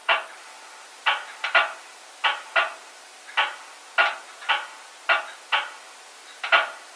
Soundscapes > Indoors
Contact mic recording of oven heating up. Recorded on zoom h2n.